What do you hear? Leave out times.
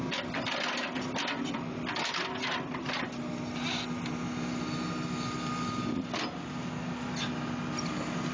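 New Holland Kobelco E80B midi excavator's diesel engine running steadily under digging load, with scattered sharp knocks and scrapes as the bucket cuts into and dumps soil.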